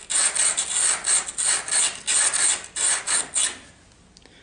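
Carbide router bit's flat face rubbed back and forth on a water-wetted diamond sharpening stone: a quick, even run of rasping strokes, about four a second, stopping about three seconds in. The flute's flat back is being honed to restore a dulled cutting edge.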